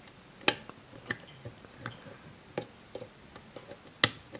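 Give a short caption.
A hook pick and top-of-keyway tension tool working the pins of a brass pin-tumbler lock cylinder.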